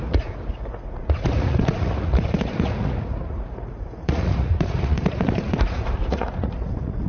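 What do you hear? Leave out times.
Aerial firework shells launching and bursting in rapid succession: a dense run of sharp bangs and deeper booms, with short lulls between volleys.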